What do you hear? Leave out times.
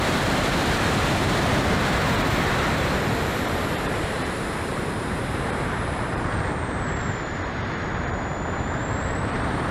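Electric ducted fan of a Freewing MiG-29 model jet in flight, heard from an onboard camera as a loud, steady rush of fan and wind noise with a thin high whine.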